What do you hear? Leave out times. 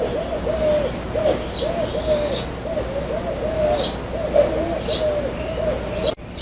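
Birds calling: runs of quick, short low calls mixed with higher chirps, in two spells.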